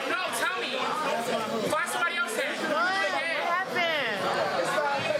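Crowd of many people talking over one another in a large room, with a few voices raised in high, sliding exclamations about two and a half to three and a half seconds in.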